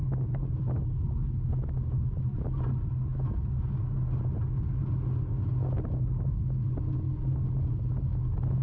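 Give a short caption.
Morris 1100's four-cylinder engine running steadily at low revs, heard from inside the stripped cabin.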